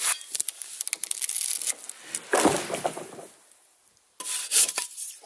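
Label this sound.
hand saw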